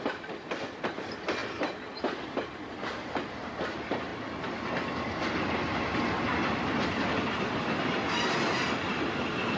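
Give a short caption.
Stainless-steel electric commuter train cars passing close by, wheels clicking rapidly over the rail joints.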